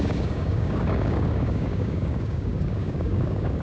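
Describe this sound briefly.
Wind rushing and buffeting over a phone microphone on a moving motorcycle, over the low rumble of the motorcycle's engine and the surrounding traffic.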